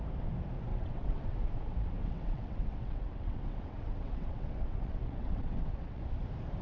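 Wind rumbling on the microphone over the rush of surf and boats running through a rough inlet. It is a steady, uneven rush with no clear tones.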